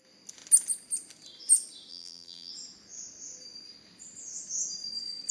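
Small birds chirping and singing, with sharp calls about a second and one and a half seconds in and a busier run of chirps near the end, over a steady thin high tone and a faint low hiss.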